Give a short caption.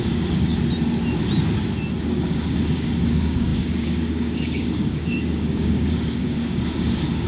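Outdoor bush ambience.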